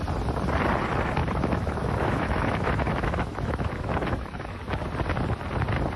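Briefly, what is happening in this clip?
Heavy wind buffeting a phone microphone over the sea, with water rushing and splashing alongside a fishing boat's hull. The noise swells louder several times.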